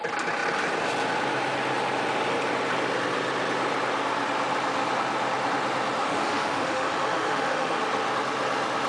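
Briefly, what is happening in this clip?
Turbocharged diesel engine of a MEP-006A 60 kW military generator set starting.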